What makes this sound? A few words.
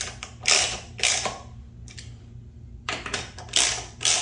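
ratchet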